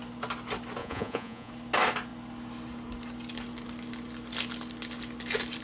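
Foil trading-card pack being torn open by hand: small crackles and crinkles, with one short loud rip about one and a half seconds in and a couple of smaller tears near the end.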